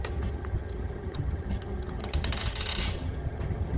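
Light plastic clicks from a car instrument cluster being handled, with a quick rattling run of clicks about two and a half seconds in, as a gauge needle is pressed and turned onto its shaft.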